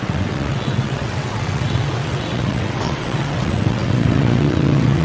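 Steady rumble of passing street traffic, growing a little louder near the end, with one short sharp clink right at the start.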